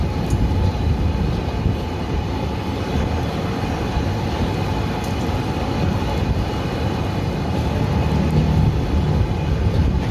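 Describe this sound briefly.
Steady, loud rushing of a gas wok burner at full flame, with seafood sauce boiling hard in the wok above it.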